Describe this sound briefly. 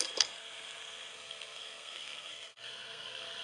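K'NEX ball-lift mechanism running: a steady whir of its motor and plastic gears, with a few sharp plastic clacks.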